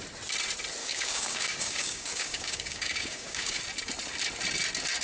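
Bicycle ridden fast over a rough, rutted dirt track: irregular rattles and clicks from the bike jolting over the bumps, over a steady hiss of wind and tyres.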